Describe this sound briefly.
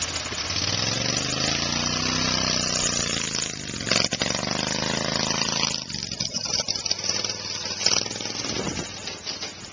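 Lifted off-road golf cart driving on dirt trails, its motor revving up and down.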